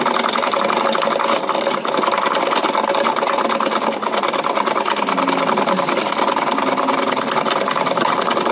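Rapid, steady clicking of a ratchet wrench turning out a Torx T30 bolt that holds the door handle inside a Porsche 911 door.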